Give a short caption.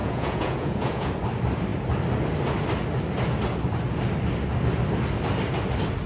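An R68 New York subway train approaches on elevated track and pulls in alongside the platform.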